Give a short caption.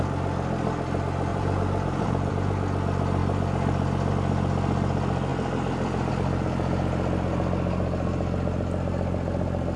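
A vehicle engine running steadily at an even, unchanging pitch.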